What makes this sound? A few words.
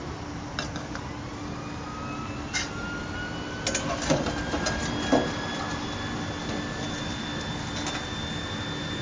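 cookware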